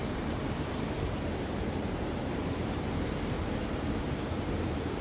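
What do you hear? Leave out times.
A steady low drone of machinery running evenly, with no rhythm or change in pitch.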